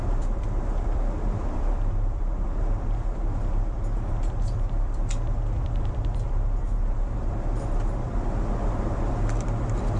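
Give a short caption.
Steady, loud cabin drone of a Boeing 777-200ER airliner in cruise: the rumble of engines and airflow, heaviest in the deep bass. A few faint light clicks sit on top of it.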